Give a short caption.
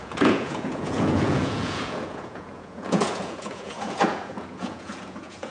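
Workbench handling noises: a small screwdriver and a phone set down on a rubber mat, several light knocks.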